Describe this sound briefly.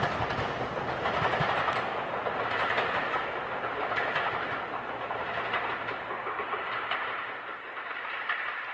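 Steam train passing: the working locomotive and its coaches go by loudly.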